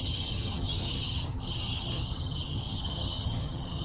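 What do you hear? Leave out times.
Nestlings in a nest inside the roof eaves begging as they are fed.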